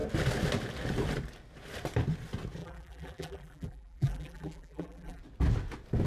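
Cardboard box and plastic wrapping rustling as a shipping box is unpacked, with a few sharp knocks, then several heavy thumps about five and a half seconds in as a boxed pair of shoes is lifted out and the box is handled.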